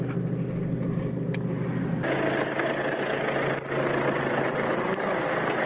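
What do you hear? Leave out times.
A car engine running steadily in stretches, mixed with street noise and indistinct voices.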